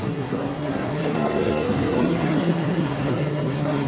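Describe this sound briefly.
Sikorsky S-64E Skycrane heavy-lift helicopter running on the ground, its twin turbine engines and large rotors making a loud, steady sound.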